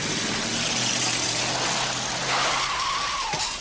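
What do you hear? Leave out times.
Several sharp clicks.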